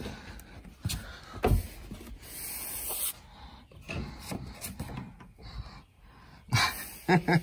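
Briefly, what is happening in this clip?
Hands-on work noise: rubbing and scuffing with a few sharp knocks.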